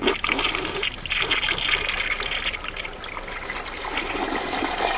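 Siphonic single-piece toilet flushing: a sudden rush of water into the bowl, swirling round it and draining through the siphon. The rush is strongest for the first three seconds, then settles lower.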